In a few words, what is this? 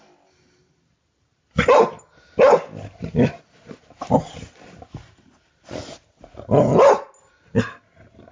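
dog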